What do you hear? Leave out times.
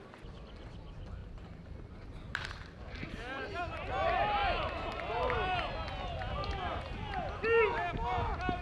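Players and spectators at a baseball game shouting and calling out, with no clear words, through most of the stretch.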